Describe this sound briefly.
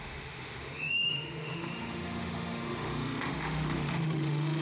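A motor vehicle's engine running.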